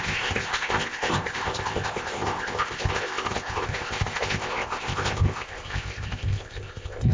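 Water pouring from a plastic jerrycan into a plastic barrel, a steady gushing splash that stops right at the end.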